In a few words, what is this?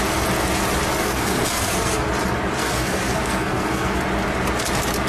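cooking pot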